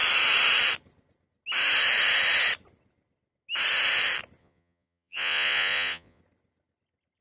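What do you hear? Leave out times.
Female white-tailed kite giving harsh, rasping screeches.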